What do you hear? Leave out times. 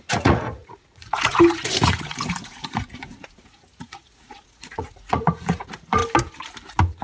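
Plastic Dyson vacuum cyclone parts being wet-cleaned and handled: irregular knocks and clatter, with wet rubbing and dripping.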